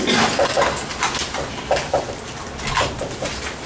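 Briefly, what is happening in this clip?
Dry-erase marker squeaking and scraping on a whiteboard in short, uneven strokes as letters are written.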